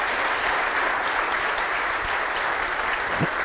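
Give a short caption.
Audience applauding at the close of a talk, a steady patter of many hands clapping.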